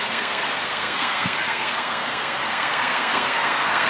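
Steady outdoor background hiss with a few faint ticks and a soft knock about one and a half seconds in.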